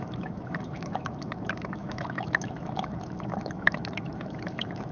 Differdange, Luxembourg - Hole in a wall
A small hole in a stone wall is spitting water. This makes a strange noise. I plugged the hole with rotten wood. Water is finding a new way inside the stone.
Hussigny-Godbrange, France, 28 March